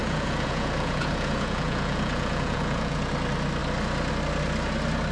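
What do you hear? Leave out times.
Tractor engine running steadily, heard from on the tractor as it drives along.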